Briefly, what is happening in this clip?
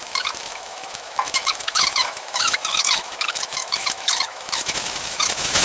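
Small birds chirping and twittering in many short, high calls, scattered through the whole stretch.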